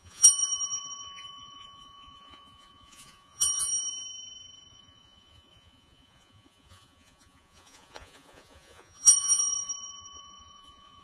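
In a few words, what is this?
bell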